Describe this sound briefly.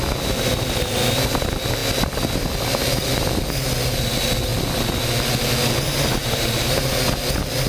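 Drone motors and propellers running steadily in flight, heard close up from a camera hanging beneath the drone: a continuous buzz with a high whine whose pitch wavers only slightly.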